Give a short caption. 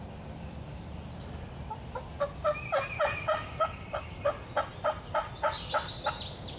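Wild turkey calling.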